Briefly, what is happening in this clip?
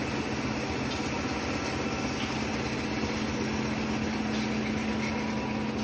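Suga HSG-PB-4C-1100 automatic folder gluer running, a steady machine hum and whir with a constant low tone.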